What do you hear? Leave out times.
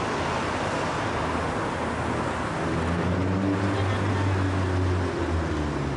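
Street-works ambience: a vehicle engine running steadily.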